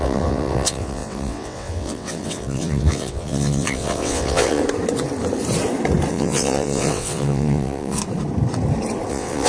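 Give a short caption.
Close handling noise: a vinyl dry bag and clothing rustle and scrape against the microphone, with scattered clicks and knocks throughout.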